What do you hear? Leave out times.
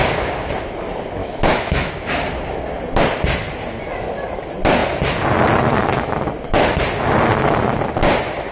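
Aerial fireworks bursting overhead.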